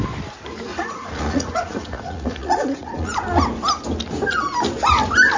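22-day-old Dalmatian puppies squeaking and whimpering: many short high squeaks that come thicker in the second half.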